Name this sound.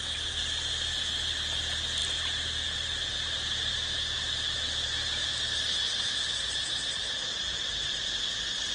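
insects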